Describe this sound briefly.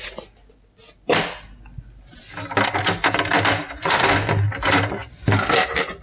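Objects being shifted around on a work table, including a hard black plastic board being picked up and set down: a string of knocks, taps and rustles.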